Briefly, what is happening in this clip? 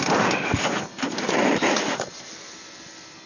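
Plastic DVD cases being handled and opened: scattered sharp clicks and snaps, with bursts of rustling.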